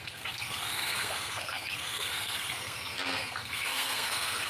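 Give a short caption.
Corded electric hand drill run in short trigger pulls.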